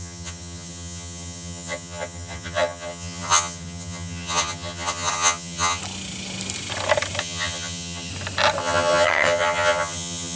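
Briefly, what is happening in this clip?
Small plastic toy trash carts and a die-cast toy garbage truck handled by hand: scattered clicks, taps and light rattles as a cart is lifted and tipped into the truck's hopper.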